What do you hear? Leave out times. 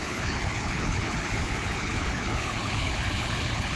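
Steady rush of river water pouring over a low dam's spillway.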